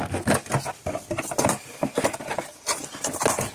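Irregular light clicks, taps and rustles of small objects being handled, with a louder click about three seconds in.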